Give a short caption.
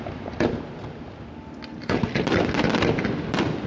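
Aerial fireworks display.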